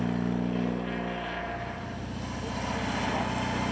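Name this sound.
motorcycle engine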